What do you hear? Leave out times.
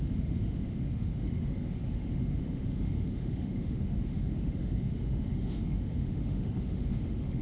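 Steady cabin noise inside a Turkish Airlines jet airliner on its descent to land: an even, low rumble of the engines and rushing air past the fuselage.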